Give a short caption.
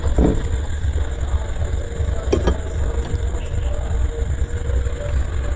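A steady low mechanical hum runs throughout.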